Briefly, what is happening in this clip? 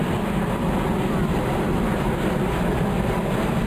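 Steady jet noise from an Airbus A380's four turbofan engines as the airliner flies past low.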